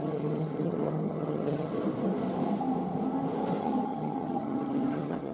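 Toei 5300 series commuter train passing at close range: steady, loud noise of wheels and running gear on the track, fading out at the very end.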